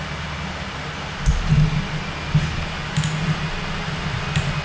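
A few faint computer mouse clicks over a low hum, otherwise near silence.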